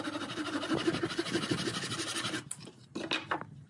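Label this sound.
handsaw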